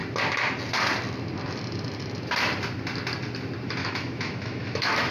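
Plastic fire-detector mounting base being handled and fitted against a ceiling: a handful of short clicks and scrapes, several near the start, one in the middle and one near the end.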